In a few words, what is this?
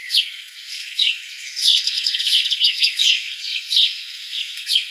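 birds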